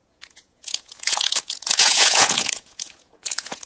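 Trading-card pack wrapper being torn open and crumpled: crackling and crinkling that starts about a second in, is loudest past the middle, and ends with a shorter crackle near the end.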